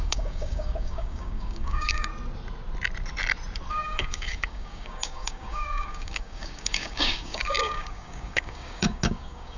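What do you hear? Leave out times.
Hen's eggs being cracked on the rim of a ceramic bowl, sharp cracks at irregular intervals, with chickens clucking in the background.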